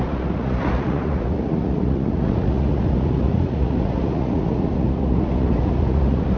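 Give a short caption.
Ocean surf breaking on a sandy beach, with foam washing up and back over the sand: a steady rush that swells each time a wave breaks.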